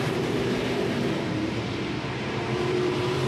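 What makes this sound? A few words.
race car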